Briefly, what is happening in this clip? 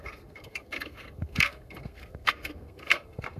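Small metal parts of a Bluegaz gas water heater clinking and knocking irregularly as the burner assembly and brass water valve are handled and fitted back together by hand.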